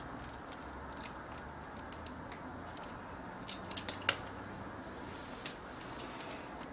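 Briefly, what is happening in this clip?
Small scattered clicks and taps of a screwdriver and screws as the last screws come out of a camcorder's bottom panel.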